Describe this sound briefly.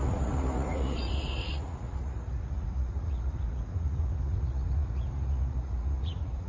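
Steady low outdoor rumble, like wind on the microphone or distant traffic.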